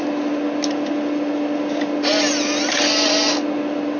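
Apple MF355F 3.5-inch floppy drive ejecting a disk: over a steady hum, its eject mechanism whirs for about a second and a half, starting about two seconds in, as the disk is pushed out of the slot.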